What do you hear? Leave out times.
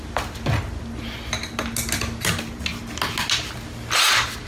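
Tools and wood being handled on a plywood worktop at a pocket-hole jig: scattered knocks and clicks.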